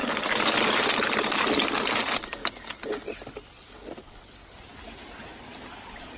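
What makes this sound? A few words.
charcoal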